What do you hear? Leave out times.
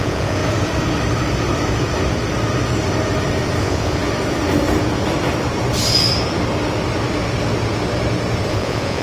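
Interior running noise of an MTR Tsuen Wan line M-Train: a steady rumble of wheels on rail with a low hum from the running gear.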